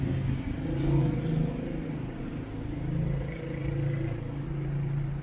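Street traffic: car engines running and passing close by, a low hum that swells and fades several times over general city noise.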